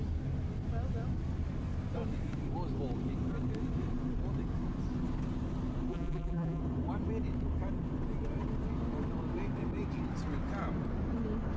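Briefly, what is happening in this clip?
Steady low rumble of a moving car's engine and tyres, heard inside the cabin, with faint voices talking over it.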